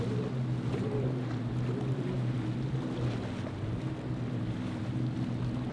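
A jet ski's engine drones at a steady pitch over the rush of churned water and wind noise on the microphone.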